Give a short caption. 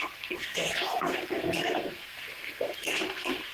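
Ground spice paste frying in mustard oil in a wok, sizzling as a metal spatula stirs and scrapes it against the pan in irregular strokes: the masala being kasha-fried.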